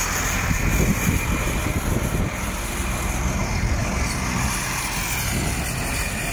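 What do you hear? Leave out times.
Truck engine running steadily while a light truck is loaded onto a flatbed trailer.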